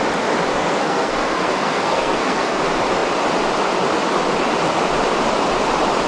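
Steady rush of a shallow, rocky trout stream running over stones and riffles.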